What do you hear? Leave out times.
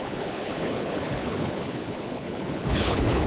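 Passenger train running, heard from inside a carriage with its door open: a steady rumble with wheels clacking over the rail joints.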